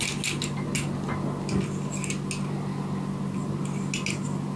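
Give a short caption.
Scattered sharp clicks and snaps of plastic parts as a Papa Toys PPT-02 fire-engine transforming robot figure is moved and folded by hand, over a steady low hum.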